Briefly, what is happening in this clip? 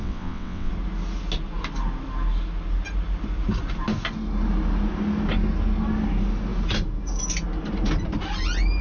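Tram running, heard from on board: a steady low rumble with scattered sharp clicks and knocks.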